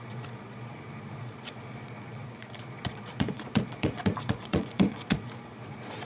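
Fingers pressing and tapping a glued paper piece down onto a book page on a cutting mat: a quick irregular run of light taps and clicks starting about two and a half seconds in, with a soft paper rustle and a few fainter taps near the end, over a steady low hum.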